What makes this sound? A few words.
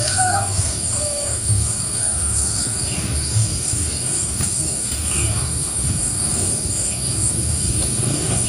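rooster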